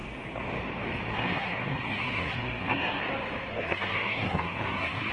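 Ice hockey rink sound at the goal net: a steady scraping hiss of skates on the ice, broken by a few sharp knocks.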